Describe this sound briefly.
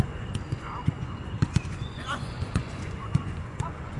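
Footballs being kicked on a grass pitch.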